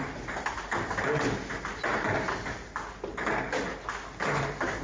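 Table tennis rally: a celluloid ball clicking off rubber bats and the table top in quick, irregular knocks, with the clicks of rallies at neighbouring tables mixed in. The knocks echo a little in the large hall.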